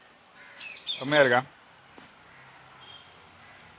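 A bird calls briefly about a second in, with a few high falling notes, overlapping the start of a short drawn-out man's voice that is the loudest sound.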